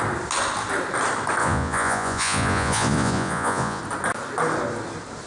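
Table tennis balls clicking sharply off bats and table tops in rallies, irregular taps from this table and the neighbouring ones, with a louder dull thud about halfway through.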